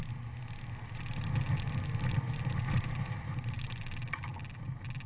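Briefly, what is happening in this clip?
Toyota Tacoma pickup driving fast on a gravel dirt track: a steady, loud low rumble of engine, tyres on gravel and wind, heard from a camera mounted outside on the front fender.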